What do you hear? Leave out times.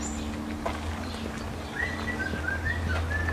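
Small birds chirping.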